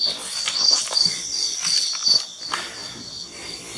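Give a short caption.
Crickets chirping in a steady, even pulse.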